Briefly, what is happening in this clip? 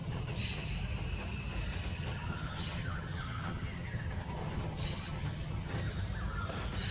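Tropical forest ambience: a steady high-pitched insect drone with scattered short bird chirps throughout, over a low steady rumble.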